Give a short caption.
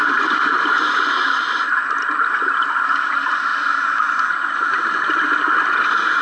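A scuba diver breathing through a regulator underwater.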